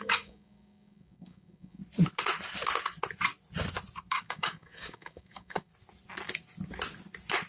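Screwdriver clicking and scraping in a screw of a handheld vacuum cleaner's housing, with the casing knocking and creaking as it is turned in the hand. Quiet for about the first second and a half, then irregular clicks and scrapes.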